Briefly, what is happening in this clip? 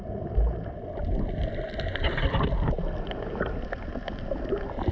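Muffled underwater sound picked up by a submerged GoPro Hero 9 action camera: water gurgling and sloshing around the housing, with a steady drone underneath.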